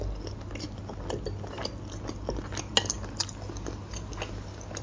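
Close-up chewing of fried pelmeni dumplings: irregular soft mouth clicks and smacks, with a couple of sharper clicks about three seconds in.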